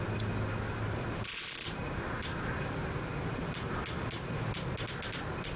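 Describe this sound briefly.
Electric bug zapper snapping as paper wasps hit its charged grid and are electrocuted: about a dozen sharp, irregular zaps, several in quick succession.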